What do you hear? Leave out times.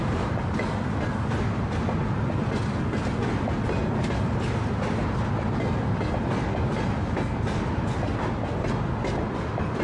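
Freight train rolling past at speed: steady rumble of the wagons, with the wheels clicking over the rail joints in quick repeated groups.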